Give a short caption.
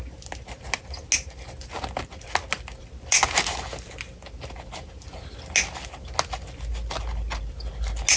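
Hand nippers prying and cutting along the rotted welt of an old leather boot.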